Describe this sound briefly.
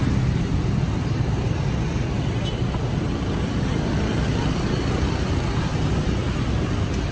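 Steady rumble of passing road traffic.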